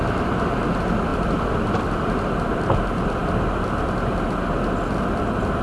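Steady road and engine noise heard inside a car driving on wet pavement, with one short click a little after two and a half seconds in.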